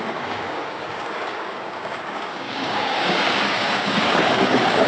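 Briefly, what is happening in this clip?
Model E.412 electric locomotive and a short rake of sliding-door wagons running on model railway track.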